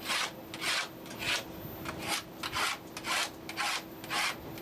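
A knife cutting through a tray of freshly steamed dhokla, in regular back-and-forth scraping strokes about two a second.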